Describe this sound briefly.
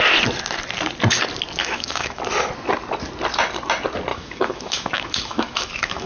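Close-up eating sounds of roasted duck gnawed off the bone by hand: irregular crunching, chewing and small wet clicks and smacks throughout.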